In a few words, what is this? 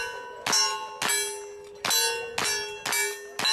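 steel target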